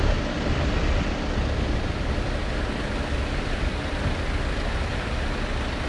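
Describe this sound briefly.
A car being driven, its road and engine noise a steady low rumble without pauses.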